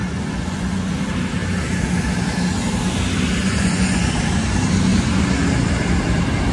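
Avanti West Coast Class 221 Super Voyager diesel multiple unit running through the station: a steady drone from its underfloor diesel engines over wheel and rail noise, slowly getting a little louder.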